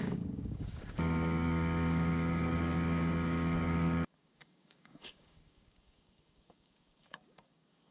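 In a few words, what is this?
fishing reel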